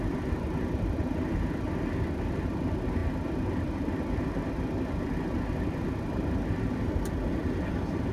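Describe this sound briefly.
Steady flight-deck noise of a Boeing 737-700 on its descent: a constant deep rush of airflow and engine noise.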